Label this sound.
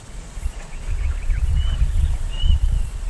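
bird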